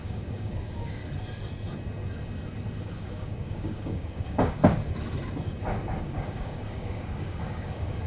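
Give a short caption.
Class 376 Electrostar electric multiple unit running along, heard from inside the passenger saloon: a steady low rumble of wheels on rail.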